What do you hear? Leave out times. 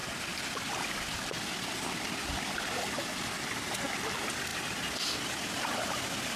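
Water sloshing and swirling as a person wades waist-deep through a shallow muddy stream, a steady watery rush with small scattered splashes.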